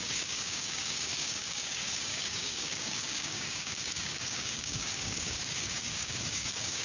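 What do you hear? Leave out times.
Rain and sleet pellets falling steadily on a concrete floor: a dense, even hiss with no letup.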